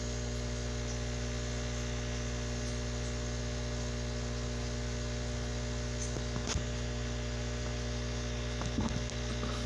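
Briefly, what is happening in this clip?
Steady electrical hum made of several even, unchanging tones, with a handful of short faint clicks scattered through it.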